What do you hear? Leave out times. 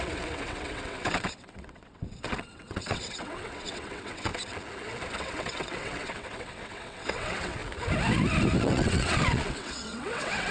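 Onboard sound of an FTX Enrage 1/10 RC buggy driving hard: rough tyre and drivetrain noise over the gravel path and grass, with the motor's whine rising and falling as it speeds up and slows.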